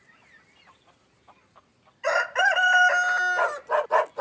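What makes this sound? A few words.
rooster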